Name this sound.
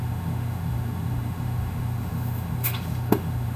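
electrical hum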